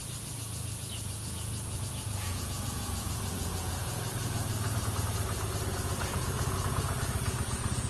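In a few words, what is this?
insects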